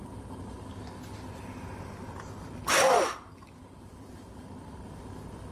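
A single hard, forceful blow of breath into a handheld peak flow meter about three seconds in, lasting about half a second, with a falling tone in it. This is a maximal exhalation for a peak expiratory flow reading, the second of three attempts.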